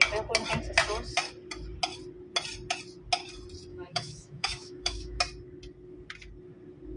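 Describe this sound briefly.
Metal table knife and spoon clinking and tapping against a ceramic plate and bread while spreading pizza sauce.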